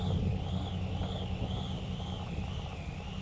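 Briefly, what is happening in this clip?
Conventional saltwater reel in free spool paying out line as the bait is lowered, the spool held back by a thumb.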